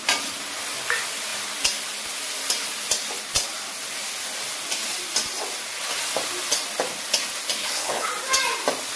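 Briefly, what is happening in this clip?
Ground masala paste sizzling in hot oil in a metal kadai, a steady hiss, with a metal spatula scraping and clicking against the pan as it is stirred.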